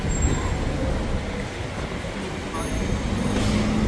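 City street traffic: car engines and tyres running past in a steady low rumble, with indistinct voices of passers-by. Near the end a car passes close, its engine hum swelling.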